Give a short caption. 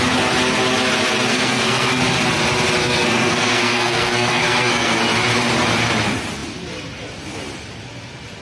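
Agricultural spraying hexacopter drone flying overhead: a steady buzz from its six electric motors and propellers, with several pitches that waver slightly as the motors adjust speed.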